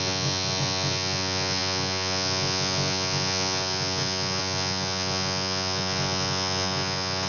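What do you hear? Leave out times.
Portable band sawmill running with its engine at steady speed while the band blade saws through a poplar log, a steady high whine over the engine note.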